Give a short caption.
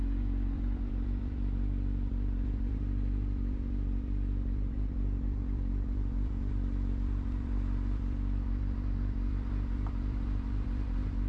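Sportbike engine idling steadily while the bike stands still, an even low hum with no revving.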